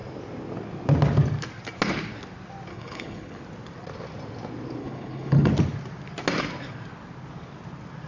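Stunt scooter landing tricks on asphalt twice, each landing a clattering thud followed by a sharp click less than a second later, with the wheels rolling on the road between. The sound cuts off suddenly near the end.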